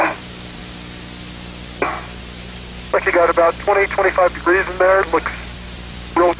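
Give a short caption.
Voices over a narrow-band space-to-ground radio loop, in short clipped bursts with pauses, over a constant hiss and a steady low hum.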